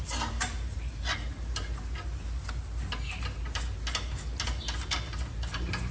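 Light, irregular metallic clicks, several a second, as a bolt and its washers are threaded by hand into a new metal fuel filter, with a sharper click right at the start, over a low steady hum.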